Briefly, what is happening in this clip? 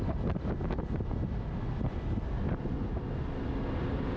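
Wind buffeting the microphone over the rush of river rapids around a moving boat.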